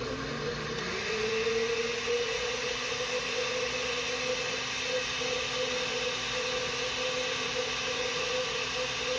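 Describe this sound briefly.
Countertop blender clicked on.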